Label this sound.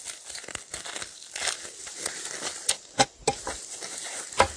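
knife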